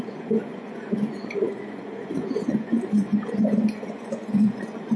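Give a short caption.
Muffled, irregular thumps and knocks over a faint hiss: a moving camera's mount and housing being jostled as it travels over asphalt.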